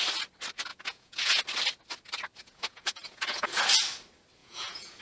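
Quick, irregular scratchy scraping strokes along the joint between a glass shower panel and the tiled wall, stopping briefly a little after four seconds in.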